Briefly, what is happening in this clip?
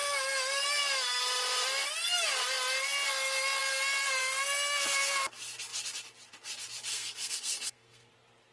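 Handheld trimmer router cutting a groove into a wooden panel along a clamped guide.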